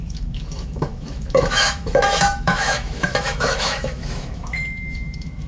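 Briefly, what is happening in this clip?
A ladle scooping cooked pinto beans out of a pot into a metal wire strainer, with wet sloshing of the bean liquid.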